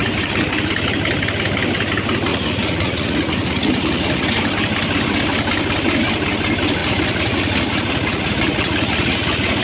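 Tractor's diesel engine running steadily under way, with a fast, even beat.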